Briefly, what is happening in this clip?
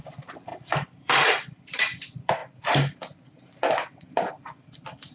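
Irregular taps, clicks and rustles of a sealed hockey card box being unpacked by hand: its wrapping cut and pulled off, and the metal tin opened and its lid set down.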